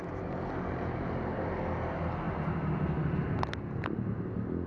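Road traffic passing close by: motorbike and car engines swelling and fading, loudest about three seconds in. Two light clicks come near the four-second mark.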